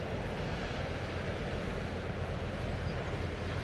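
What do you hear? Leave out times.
Twin Caterpillar 3512 diesel engines of a loaded inland container motor ship droning steadily as it passes under way, the low hum growing a little louder as the ship comes closest, over a rush of water and wind.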